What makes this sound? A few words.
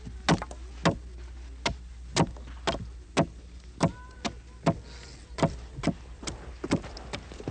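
knocking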